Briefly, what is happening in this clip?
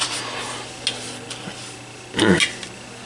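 Metal rubbing, scraping and clicking as a lever-action grease gun's barrel and head are handled and fitted together while it is being loaded with a grease cartridge.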